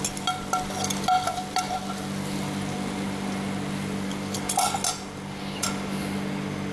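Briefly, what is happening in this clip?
Metal cutlery clinking against a frying pan and a plate as a cutlet is slid out of the pan onto the plate. There are light clinks with a brief ring.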